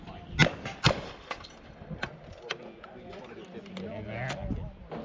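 Gunshots fired at steel targets in a cowboy action shooting stage: two loud shots about half a second in, half a second apart, some fainter pops, then two quick shots near the end. Voices talk in between.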